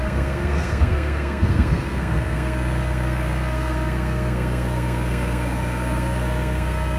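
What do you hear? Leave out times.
Doosan DH60-7 midi excavator's diesel engine running steadily while the boom and arm are worked, with a higher whine that comes and goes over the engine note.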